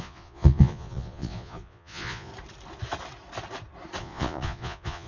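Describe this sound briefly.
Cardboard shipping box being handled on a desk: its flaps pushed open and the box shifted.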